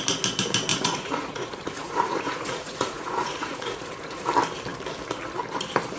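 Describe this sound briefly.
A metal spoon stirs and scrapes thick chicken curry in an aluminium pressure-cooker pot, with repeated clinks and scrapes against the pot.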